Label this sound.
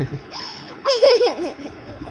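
baby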